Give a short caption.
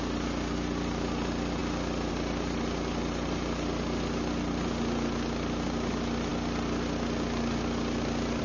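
Bandsaw mill's engine running steadily at a moderate level.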